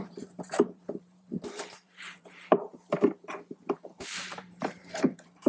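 Irregular clicks, knocks and rustles of hands working speaker wiring and zip ties inside a plastic motorcycle saddlebag lid, over a steady low hum.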